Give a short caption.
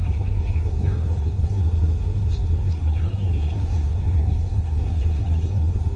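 Birds chirping and trilling in short calls over a steady low rumble.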